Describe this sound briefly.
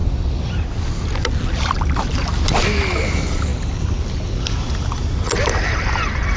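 Fishing tackle being worked from a boat.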